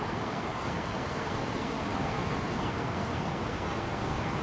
興海路, Xinghai Rd., Manzhou Township - wave
the waves dashed against the rocks, Sound of the waves, birds sound
Zoom H2n MS+XY
23 April 2018, ~09:00